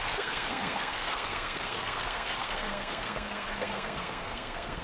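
Stream of water rushing steadily, a continuous even noise of flowing water.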